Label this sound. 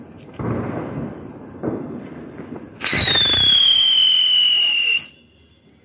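firework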